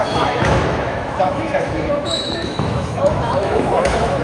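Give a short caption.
Echoing school-gym ambience between badminton rallies: players' voices chattering, with a few sharp knocks and short squeaks of sneakers on the hardwood court.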